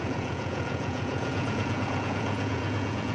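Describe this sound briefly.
Old backhoe's diesel engine running steadily, heard from the cab.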